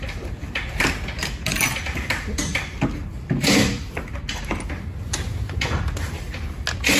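Tools clicking and clattering against metal while the last intake manifold bolts are removed from a 3.6 Pentastar V6. There is a louder burst of noise about halfway through and another, the loudest, lasting about half a second near the end.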